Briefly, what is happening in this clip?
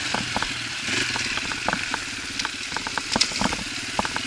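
Yamaha TT-R125 dirt bike's single-cylinder four-stroke engine running under way, revving up and down with the throttle, with frequent clicks and rattles from the bike over rough trail.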